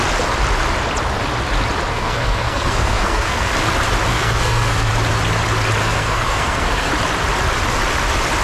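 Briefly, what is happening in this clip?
Stream water running in a steady, unbroken rush.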